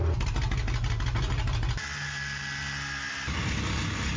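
Ford 302 small-block V8 running, fitted with new headers. About two seconds in, its sound settles into a steadier, even note for a second and a half, then turns rougher and pulsing again.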